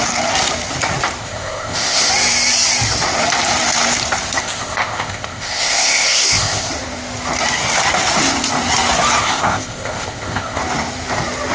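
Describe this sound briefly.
A Rottne H21D forestry harvester runs with a steady drone while its LogMax 7000C head feeds a log through and bucks it into lengths.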